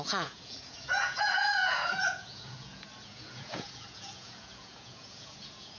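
A rooster crowing once, starting about half a second in and lasting about a second and a half.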